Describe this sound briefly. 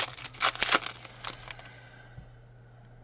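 Foil wrapper of a trading-card pack being torn open and crinkled by hand.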